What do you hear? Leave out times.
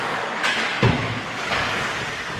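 Ice hockey play on the rink: a steady scraping hiss of skate blades on the ice.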